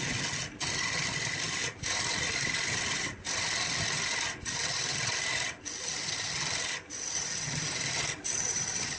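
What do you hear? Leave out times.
Wood lathe running with a tool rasping against the spinning wood: a steady low hum under a rubbing, scraping noise, broken by many short gaps.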